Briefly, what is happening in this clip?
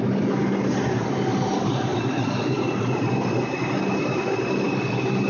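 Bombardier R142 subway train pulling out of the station and picking up speed as its cars run past.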